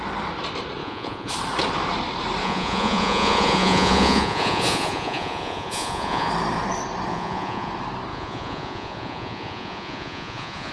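Jelcz 120M/3 city bus with a WSK Mielec diesel engine driving past and pulling away, loudest about three and a half seconds in and then fading into the distance. Three short, sharp hisses of compressed air come from it, at about one and a half, four and a half and five and a half seconds in.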